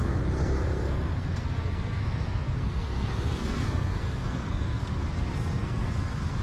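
Steady street ambience: traffic noise with a low rumble, and faint voices in the background.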